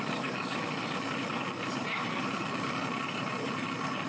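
Bass boat's outboard motor idling, a steady low drone.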